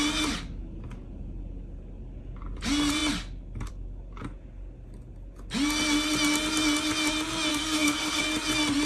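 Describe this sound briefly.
Electric pencil sharpener running as a Blackwing graphite pencil is sharpened.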